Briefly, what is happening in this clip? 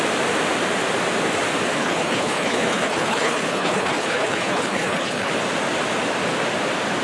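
Brook in flood, overflowing its banks: a steady rush of churning floodwater.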